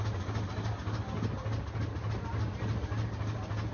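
An engine running steadily with a low, evenly pulsing hum.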